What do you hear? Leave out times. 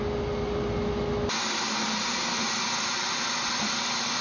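Stationary power sanders running with wood pressed against them, heard in three cuts.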